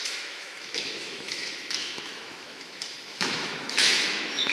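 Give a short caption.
Indoor futsal play in an echoing sports hall: players' shoes squeaking briefly on the court floor.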